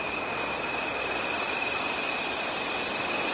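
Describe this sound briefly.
Night ambience: an unbroken, steady, high insect trill like a cricket's over a soft hiss.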